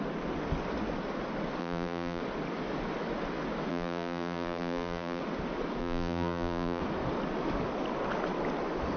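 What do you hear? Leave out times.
Flowing river water, a steady rushing noise.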